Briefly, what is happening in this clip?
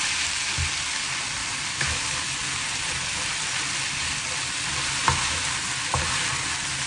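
Lot noodles with beef and bean sprouts sizzling in a nonstick frying pan while a spatula stirs and tosses them, with a few sharp knocks of the spatula against the pan.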